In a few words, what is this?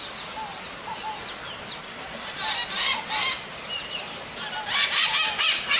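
parrot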